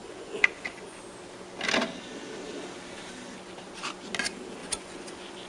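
Denon DVD-2900 disc player being operated: a sharp click about half a second in, a short rattle as the disc tray comes out, then light plastic clicks and clatters as the disc is lifted off the tray and plastic disc cases are handled.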